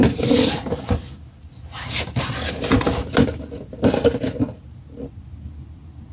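A long cardboard toy box handled and turned over on a cloth surface: three spells of scraping and rustling with a few sharp taps of the box.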